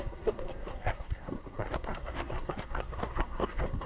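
Close-miked mouth sounds of eating braised kimchi from a spoon: a short slurp as the bite goes in, then quick, even chewing with many small wet, crunchy clicks.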